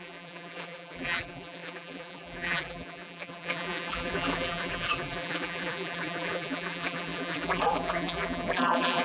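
Steady sizzling of sauce frying in a pan, with a few brief swishes and a louder burst of noise near the end.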